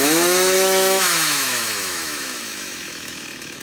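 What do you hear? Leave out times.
Stihl 024 two-stroke chainsaw engine running low.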